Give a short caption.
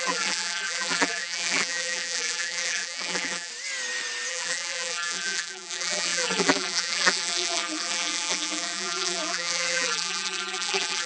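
Grinder with a 3M Cubitron abrasive disc grinding down the high spots of weld on a steel bore face, a continuous hiss of metal grinding under a motor whine whose pitch keeps dipping and rising. The weld is being taken flush so the face can be measured.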